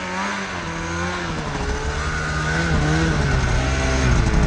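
Mountain snowmobile engine approaching and getting louder, its pitch rising and falling as the rider works the throttle across a sidehill traverse.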